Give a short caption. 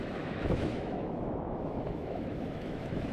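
Whitewater rapids rushing steadily, with wind and water buffeting the microphone into a heavy low rumble.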